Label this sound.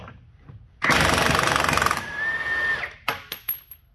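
impact wrench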